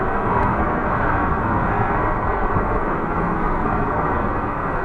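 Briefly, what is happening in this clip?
Steady road and engine noise inside a moving car.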